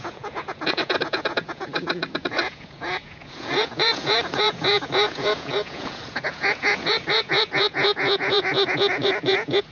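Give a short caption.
Waterfowl calls blown by hunters.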